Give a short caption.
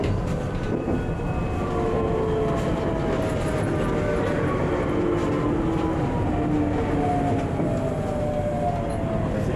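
JR West 521 series electric train braking into a station and slowing to a stop.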